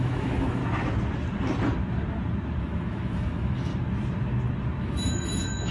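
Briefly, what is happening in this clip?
Senboku Rapid Railway 7020 series electric train heard from the cab as it pulls out of a station and runs along the line: a steady low rumble of motors and wheels on the rails.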